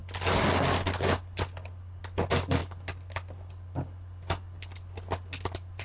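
Plastic zip-top freezer bag crinkling as it is handled and held open: a longer rustle in the first second or so, then scattered short crackles.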